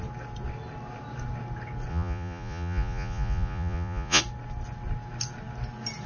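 Metal fork clinking and scraping on a plate while eating, with one sharp clink about halfway through and a few lighter taps after it, over a steady low hum.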